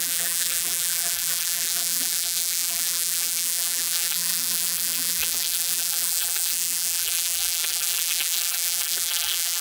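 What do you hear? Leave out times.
Raw bacon strips sizzling and frying on a hot flat-top griddle.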